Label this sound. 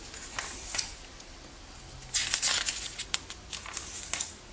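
page turning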